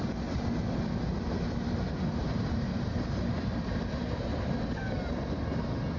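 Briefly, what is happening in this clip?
Empty covered grain hopper cars of a freight train rolling past close by.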